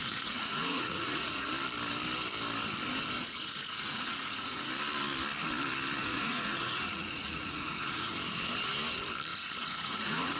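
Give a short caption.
Racing quad's engine heard from a camera mounted on the quad, revving up and down continuously as it accelerates and backs off around the track, over a dense rush of engine and track noise.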